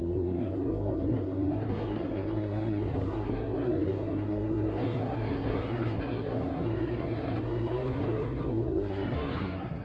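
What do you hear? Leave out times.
125cc dirt bike engine running while riding a trail, its pitch rising and falling with throttle and gear changes.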